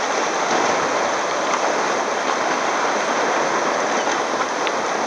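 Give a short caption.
Choppy sea water sloshing and lapping around a kayak: a steady, even rush of water noise.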